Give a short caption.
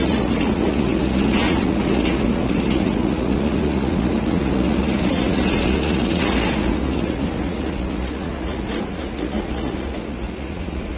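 A 1963 PaFaWag EN57 electric multiple unit running, heard inside the passenger saloon: a steady low rumble of wheels and running gear, with a few faint knocks.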